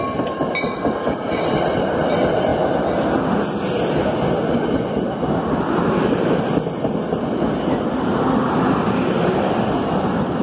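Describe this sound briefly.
NJ Transit diesel push-pull commuter train of Comet coaches rolling into the station, wheels running on the rails. Later the ALP-45DP locomotive comes alongside and settles into a steady, even hum, its diesel engine running with the train stopped.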